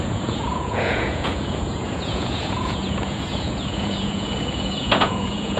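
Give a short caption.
Forest ambience: a steady high-pitched insect drone with scattered short bird chirps, and a few sharp clicks.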